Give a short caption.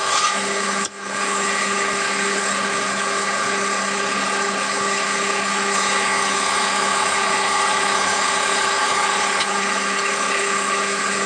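An electric power tool runs steadily on wood.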